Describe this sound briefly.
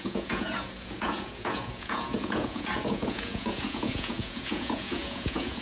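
Stir-fried noodles with cabbage and onion sizzling in a wok while a metal ladle stirs and tosses them, clanking and scraping against the pan.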